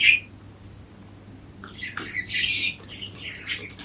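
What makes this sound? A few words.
budgerigar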